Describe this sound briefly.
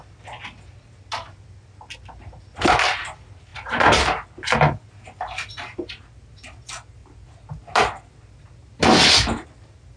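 Cats climbing and scrambling around a windowsill.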